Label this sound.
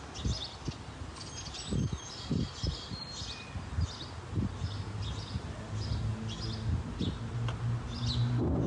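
bird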